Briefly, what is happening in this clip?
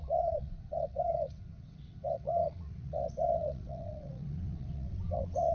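Spotted doves cooing in repeated phrases of short, low coos.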